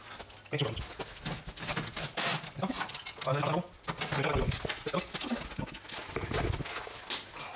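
Handling noise from a microphone and its stand being positioned: a string of sharp clicks and knocks with a couple of deep low thumps, plus a few brief vocal sounds.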